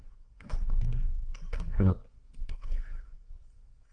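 Typing on a computer keyboard: a run of separate keystroke clicks as a short word is typed, with speech over part of it.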